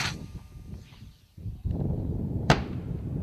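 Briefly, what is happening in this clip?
RPG-7 rocket-propelled grenade launcher firing.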